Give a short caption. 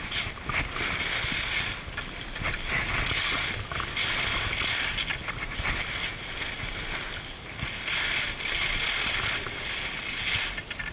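Skis carving and scraping over packed snow through a run of turns.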